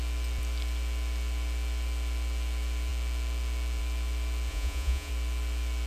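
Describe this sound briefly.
Steady low electrical mains hum with a ladder of fainter, higher steady tones above it and nothing else.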